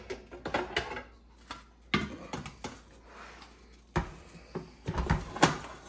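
Ninja air fryer grill's cooking pot and crisper basket being lifted out and set down, with the hinged lid swung shut: a series of clatters, scrapes and knocks, the loudest near the end.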